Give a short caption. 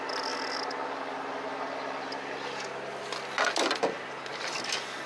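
Steady low hum of a fishing boat's engine idling.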